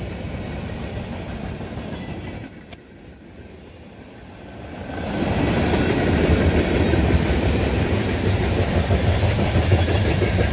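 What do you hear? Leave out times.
Freight train cars rolling past: a steady rumble with the clickety-clack of steel wheels over the rail joints.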